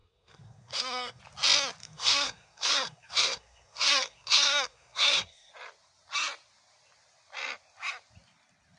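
A netted coucal (bubut loreng macan), held in the hand, calling about a dozen times in short squawks, roughly two a second, thinning out and stopping about seven and a half seconds in: the distress calls of a handled bird.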